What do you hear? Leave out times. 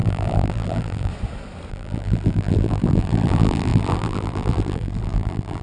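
Jeep Wrangler JK's engine working at low speed as it crawls over rocks.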